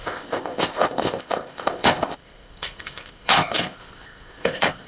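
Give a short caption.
Camping gear being handled and set down: irregular knocks, clicks and thunks.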